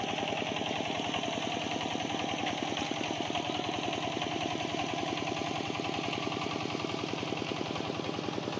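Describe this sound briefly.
An engine running steadily, with a fast, even firing pulse that does not change.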